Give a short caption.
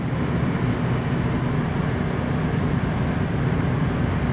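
Steady low background hum, with a few light clicks and clinks of a small knife against a ceramic bowl as tomato seeds and pulp are scraped out of the wedges.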